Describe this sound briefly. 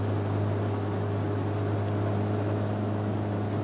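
Motorboat engine running steadily alongside.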